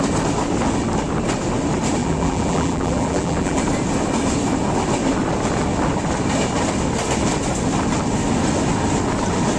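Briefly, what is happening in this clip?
Running noise of a passenger express train at speed, heard at an open coach door: a steady rumble of wheels on the rails with rushing air, and occasional clicks as the wheels pass over rail joints and points.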